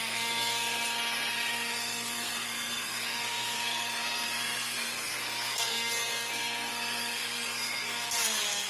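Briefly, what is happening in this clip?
Cordless 12-volt hand planer running and taking passes on wood.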